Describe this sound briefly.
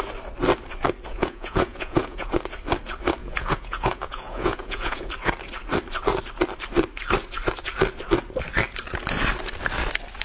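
Refrozen shaved ice being bitten and chewed: a dense, continuous run of sharp crunches and cracks.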